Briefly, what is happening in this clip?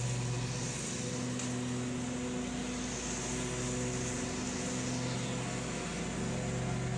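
Gas lawn mower engine running steadily at a distance, its hum swelling and fading as the mower moves about the yard.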